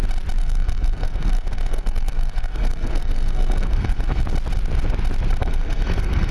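Moving car heard from inside the cabin: a steady low road and engine rumble with a rushing noise over it.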